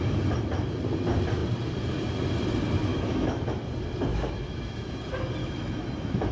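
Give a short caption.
Container flat wagons of a long freight train rolling past, the wheels clattering with repeated irregular knocks over the track.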